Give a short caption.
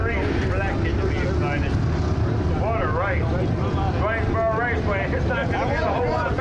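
Dirt-track race car engines running at low speed, a steady low drone throughout, with people's voices over it.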